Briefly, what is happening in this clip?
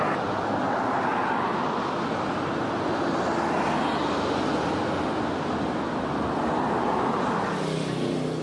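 An engine running steadily, with a rushing noise that swells and fades several times, like traffic or a vehicle in motion.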